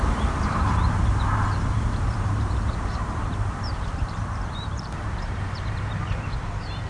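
Outdoor ambience: many short, scattered bird chirps over a steady low rumble.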